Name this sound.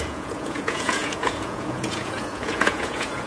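stirring ladle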